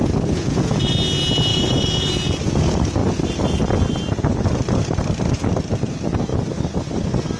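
Road vehicles running in a dense, loud mass of engine and traffic noise. A high, steady tone sounds for about a second and a half, starting about half a second in.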